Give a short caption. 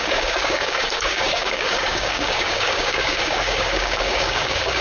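Water from a homemade mini submersible pump pouring in a steady stream out of a small pipe spout onto the ground.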